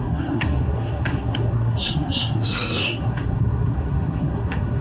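Grackle calling: a scatter of sharp clicks and short squeaky whistles, then three loud, harsh, rasping calls about two to three seconds in, followed by a few more clicks.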